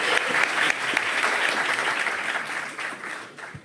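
Audience applauding, the clapping fading away over the last second.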